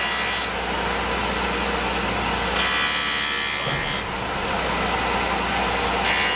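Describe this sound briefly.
Tormach PCNC 1100 mill spindle running steadily while a custom tool-steel thread-milling form tool cuts an aluminium part.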